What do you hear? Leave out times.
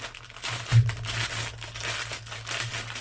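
Plastic wrap crinkling and crackling as a cling-film-wrapped bundle of diamond painting drill bags is unwrapped and handled.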